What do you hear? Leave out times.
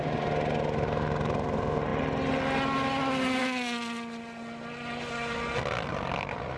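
Ford Puma Rally1 hybrid rally car's turbocharged four-cylinder engine revving hard, rising and falling through gear changes as it approaches.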